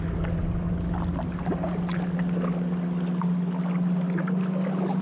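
Wind rumbling on the microphone while a kayak is paddled across open river water, over a steady low hum.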